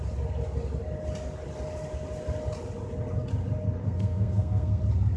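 Steady low rumble of a ferry's engines with a constant hum over it, growing louder near the end.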